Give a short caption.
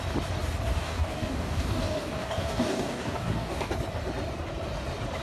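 Double-stack container freight cars rolling past at close range, their wheels clacking over the rail joints, with a steady whining tone over the rumble.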